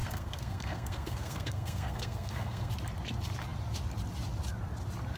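Footsteps of a person walking on dry ground, an irregular run of short crunches and clicks, over a steady low rumble.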